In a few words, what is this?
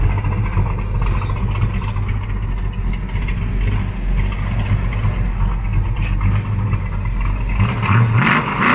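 car exhaust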